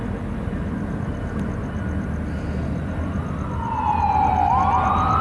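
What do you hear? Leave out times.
Diesel freight locomotives approaching.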